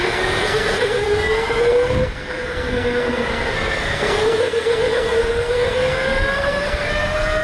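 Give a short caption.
Electric go-kart's motor whining, the pitch rising and falling with speed through the corners, over steady tyre noise on the concrete track.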